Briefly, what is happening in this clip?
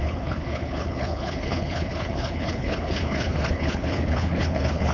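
WDM-3A diesel-electric locomotive's 16-cylinder ALCO 251 engine running as it hauls a freight train past, growing steadily louder as it draws level.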